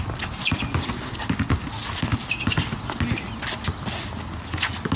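A basketball bouncing and players' sneakers landing on an outdoor court, irregular thumps about two or three a second with a couple of brief high squeaks.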